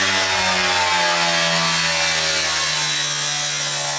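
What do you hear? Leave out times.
Angle grinder cutting through the sheet-steel roof of a BMW E46 sedan: a loud, steady grinding hiss with a high whine.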